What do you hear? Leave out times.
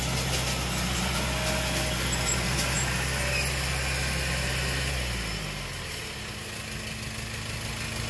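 Heavy construction vehicle's diesel engine running under steady revs.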